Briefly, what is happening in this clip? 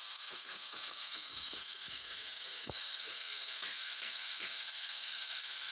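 Irregular rattles and knocks.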